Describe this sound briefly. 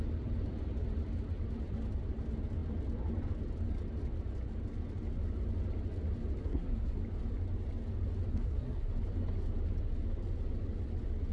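Steady road noise from inside a car cruising on a wet motorway: a deep, continuous rumble with tyre noise from the wet road surface.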